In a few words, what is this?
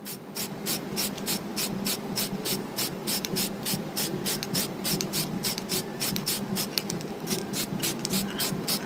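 spray can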